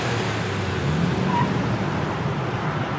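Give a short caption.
Road traffic.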